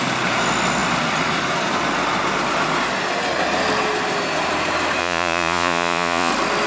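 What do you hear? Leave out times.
Belarus MTZ 1221.2 tractor's six-cylinder diesel engine running steadily while pulling a reversible plough through the soil.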